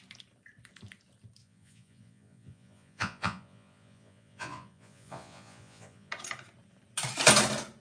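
Wooden spoon stirring soup in a metal pot, then two sharp knocks about two and a half seconds in, as of the spoon tapped on the pot's rim. Softer clatters of kitchenware follow, and a longer, louder clatter near the end.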